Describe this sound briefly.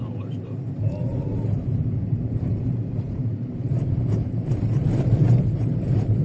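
Steady road and engine rumble of a car driving along, heard from inside the cabin.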